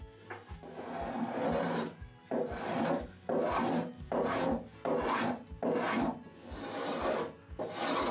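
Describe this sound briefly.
Spokeshave cutting shavings along the live edge of an oak slab, a rasping stroke repeated over and over.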